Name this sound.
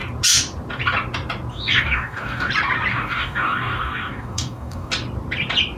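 budgerigar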